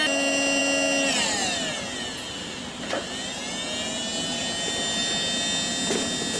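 The gasifier's electric blower fan whines, winds down with its pitch falling, gives a sharp click about three seconds in, then spins back up with its pitch rising again.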